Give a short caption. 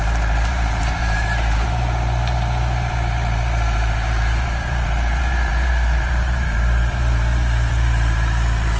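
Tracked excavator's diesel engine running steadily while its felling grab holds and lowers a conifer. Sharp cracks of wood and branches come through at intervals.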